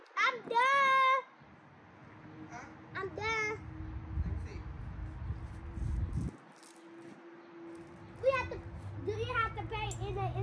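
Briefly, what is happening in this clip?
Young girls' voices.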